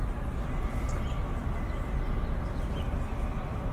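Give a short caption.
Steady city traffic rumble, with footsteps on paving stones and scattered small bird chirps over it.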